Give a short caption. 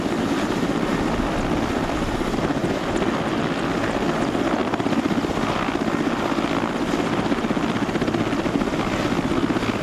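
Mil Mi-17 helicopter's twin turboshaft engines and main rotor running steadily, a loud, unbroken turbine and rotor noise.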